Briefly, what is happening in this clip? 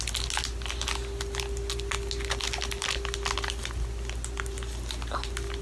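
Foil wrapper of a Pokémon card booster pack crinkling and crackling as it is worked open by hand, in scattered sharp crackles.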